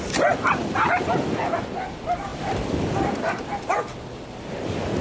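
Small long-haired dachshunds yipping and barking, a quick run of short high barks that stops about three and a half seconds in, with surf and wind behind.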